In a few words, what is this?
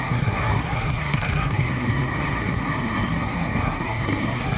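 ATV engine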